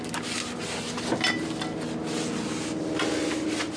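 A cloth rag rubbing and wiping a new rear brake drum clean of brake cleaner and oily residue, with two light metallic knocks as the drum is handled.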